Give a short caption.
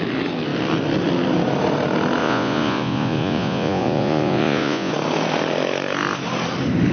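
Supermoto race motorcycles revving up and down, the engine pitch rising and falling again and again as the bikes brake into corners and accelerate out.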